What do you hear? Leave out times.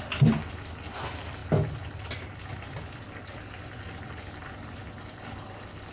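Kitchen noises while cooking at a stove.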